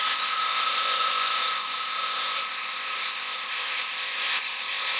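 Table saw running with a steady whine, its blade taking repeated passes into the end of a wooden piece to cut a half-lap notch.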